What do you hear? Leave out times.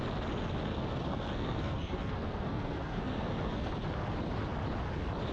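Loud, steady rumbling noise of a moving vehicle, with wind buffeting the microphone.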